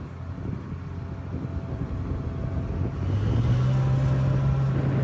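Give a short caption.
An old forklift's Detroit Diesel engine running steadily.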